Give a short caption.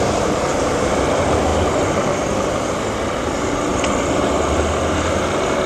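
Motorcycle being ridden at low town speed: its engine running steadily under a wash of wind and road noise at the bike-mounted microphone.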